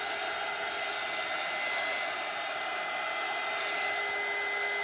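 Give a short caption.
Handheld blow dryer running steadily, a constant rush of air with a steady whine at one fixed pitch, drying wet paint on a small canvas.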